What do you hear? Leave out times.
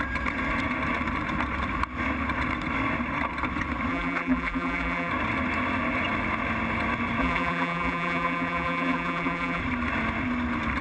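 Race truck's engine running hard and steady at speed on a dirt track, with wind and road noise, picked up by a camera mounted on the hood.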